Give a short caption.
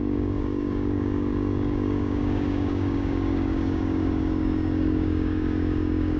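Yamaha TW200's air-cooled single-cylinder four-stroke engine running steadily while the bike is ridden.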